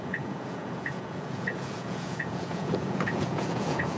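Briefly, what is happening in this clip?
Steady tyre and road noise inside a Tesla's cabin.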